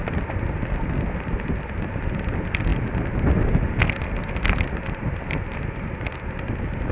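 Wind rushing over the microphone of a road bike's handlebar-mounted camera while riding in a race bunch, over a low rumble of tyres on the road. Scattered sharp clicks and rattles come through, most of them from about two and a half to five and a half seconds in.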